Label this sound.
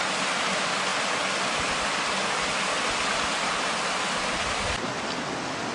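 flowing water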